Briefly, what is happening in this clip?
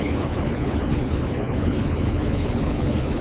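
Steady low rumbling noise of wind buffeting the microphone over the sea, with no distinct blasts from the eruption.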